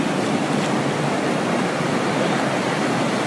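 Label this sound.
ocean waves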